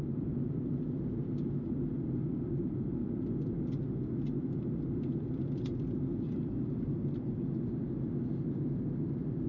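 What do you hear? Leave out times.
Steady low cabin noise of a jet airliner in flight: engines and airflow, even and unchanging, with a few faint clicks now and then.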